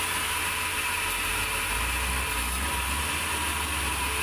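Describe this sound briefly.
Band sawmill running steadily, its vertical band-saw blade cutting lengthwise through a large log, over the low hum of the machine's drive.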